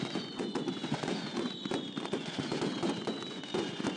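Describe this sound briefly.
Fireworks going off in a loud, dense, continuous crackle of bursts.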